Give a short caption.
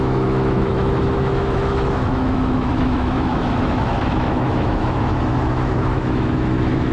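Keeway Superlight 125's V-twin engine running under way at road speed, over a steady rush of wind and road noise.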